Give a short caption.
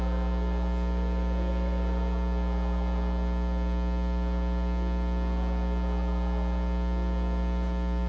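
Steady electrical mains hum, a low buzz with a stack of even overtones, with only faint, indistinct room sound beneath it.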